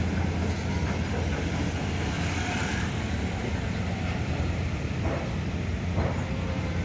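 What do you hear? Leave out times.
Steady low engine rumble of heavy construction machinery and street traffic, with scattered clanks and clicks over it.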